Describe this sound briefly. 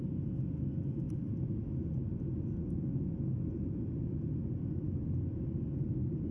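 Steady low roar of an airliner's jet engines and the airflow over the fuselage, heard inside the cabin at a window seat over the wing as the plane climbs after takeoff, with a faint steady hum on top.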